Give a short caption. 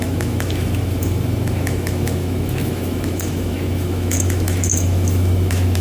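Shih Tzu puppy being rubbed and played with right at the microphone: soft fur-rustling and scattered small clicks.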